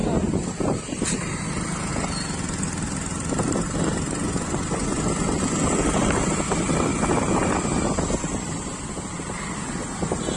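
Steady running noise of a vehicle carrying the microphone along a road: engine and tyre rumble with wind buffeting the microphone.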